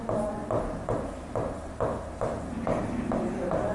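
Stylus tapping and writing on the glass of an interactive display panel: a string of short, sharp taps with a brief ring, about two or three a second.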